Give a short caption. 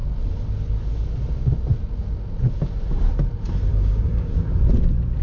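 Steady low rumble of a car's engine and road noise heard from inside the cabin.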